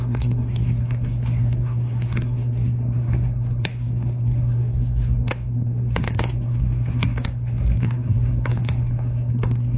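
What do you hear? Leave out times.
Reformed gym chalk being crushed and crumbled by hand: a dense run of irregular crunchy crackles and sharp snaps as the hard chalk chunks break into grit, over a steady low hum.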